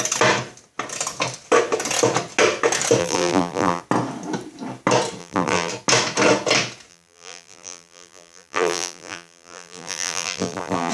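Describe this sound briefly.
Irregular metallic clinks and clicks of a hand tool tightening a nut on a Snapper walk-behind mower's drive-disc assembly, in short runs with brief pauses.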